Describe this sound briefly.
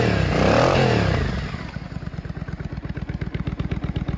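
Yamaha Drag Star 400's air-cooled V-twin, breathing through aftermarket slash-cut mufflers, idling and being revved.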